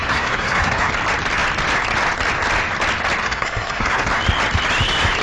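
Studio audience applauding steadily and loudly.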